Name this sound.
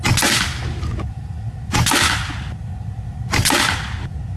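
air rifle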